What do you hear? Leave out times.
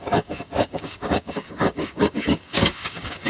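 Hands working fabric over a padded wooden pressing board: rubbing, smoothing and scraping.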